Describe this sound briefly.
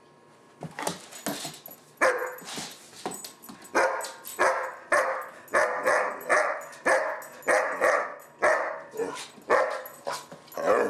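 German shepherd puppy, about 4-5 months old, in a barking fit.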